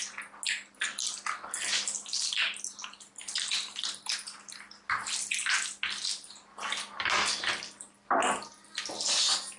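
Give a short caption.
Close-miked wet eating sounds: rice and curry squished between the fingers and chewed with the mouth open. Many short, irregular wet squelches and smacks.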